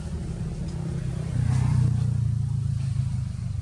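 A motor vehicle's engine running steadily, growing louder for a couple of seconds in the middle before easing off.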